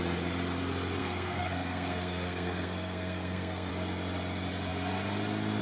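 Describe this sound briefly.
Modified UAZ off-roader's engine running under load in a mud pit.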